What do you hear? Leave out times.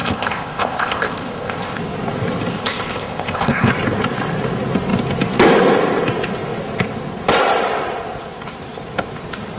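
A hammer striking metal.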